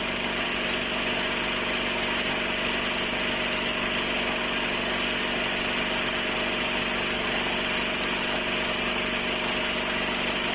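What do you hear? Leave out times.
Film projector running steadily, a continuous mechanical whirr with a constant hum.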